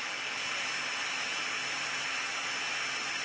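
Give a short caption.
Cordless drill running at a steady speed with a steady whine, turning the threaded-rod lead screw of a homemade CNC machine so the gantry creeps along its frame.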